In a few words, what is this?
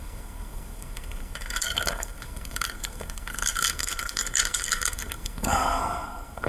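ice in glass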